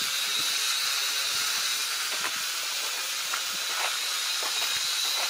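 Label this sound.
drone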